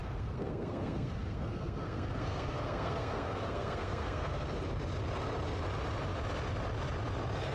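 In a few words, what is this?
jet airliner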